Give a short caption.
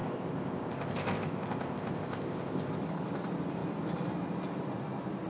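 Steady engine and tyre noise heard from inside a vehicle driving on a motorway bridge.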